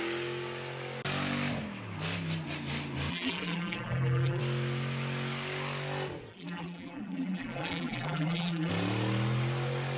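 Pickup truck engine revving hard through smoky donuts over the hiss of spinning, smoking tyres. The revs hold high, drop briefly about a second in and again about six and a half seconds in, then climb back each time.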